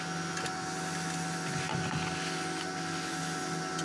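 Small electric motor humming with a steady whine after the car's ignition is switched on; the whine cuts off sharply about four seconds in. A faint click about two seconds in.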